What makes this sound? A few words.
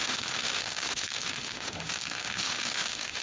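plastic bag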